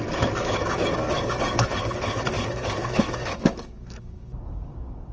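A steady mechanical whirring, a small machine running, that stops about four seconds in.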